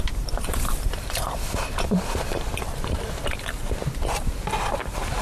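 A person chewing a mouthful of burger close to the microphone: irregular small mouth clicks and smacks.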